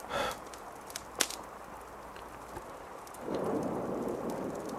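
A pause in close-miked speech: a faint brief breathy sound, a small sharp mouth click, then a soft drawn-out breath for the last two seconds.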